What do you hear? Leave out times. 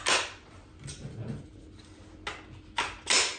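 Sharp clicks and knocks of hard plastic being handled: a DeWalt power-tool battery and adapter are fitted and latched onto a cordless hot-melt knot filler gun, and the parts are set down on a wooden workbench.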